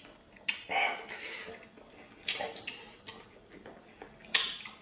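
Close-up eating sounds of a man chewing and slurping stewed pork intestines, with short hissing breaths drawn in over the chili heat and a few sharp clicks and smacks. The sharpest click comes near the end.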